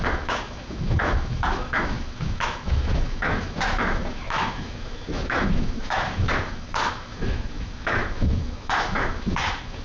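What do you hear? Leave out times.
Table tennis rally.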